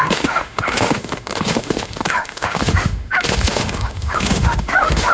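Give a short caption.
Domestic turkeys calling from a flock, many short calls overlapping, with footsteps crunching on ice-crusted ground.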